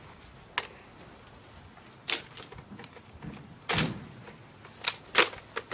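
About half a dozen sharp knocks and clicks at irregular intervals, the loudest about four seconds in and again about five and a half seconds in.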